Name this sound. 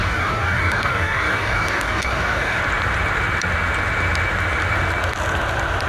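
aircraft engine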